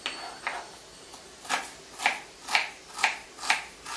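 Kitchen knife slicing red onion on a wooden cutting board: a few light cuts at first, then a steady run of sharper knife strikes on the board, about two a second.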